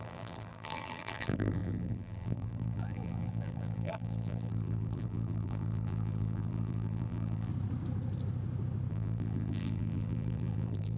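Dodge Viper ACR's V10 engine starting: it fires with a short flare about one and a half seconds in, then settles into a steady idle.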